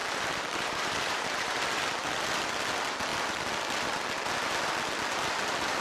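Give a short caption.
Long strings of red firecrackers laid on the road going off.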